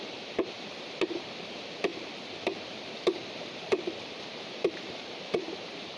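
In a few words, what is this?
machete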